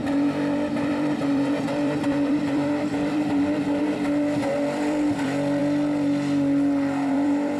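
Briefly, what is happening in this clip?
Holden Commodore ute's engine held at high, steady revs through a burnout, rear tyres spinning on wet bitumen.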